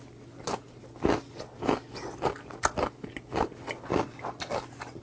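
Close-miked chewing of a mouthful of kimchi: a quick, irregular run of wet crunches, the loudest about a second in and near the middle.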